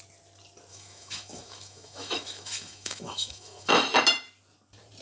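Porcelain plates being handled on a counter: faint knocks and scrapes, then one loud ringing clink of china about four seconds in.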